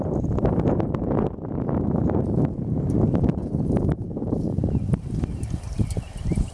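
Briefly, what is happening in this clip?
Strong wind buffeting the microphone: a loud, gusting low rumble that rises and falls.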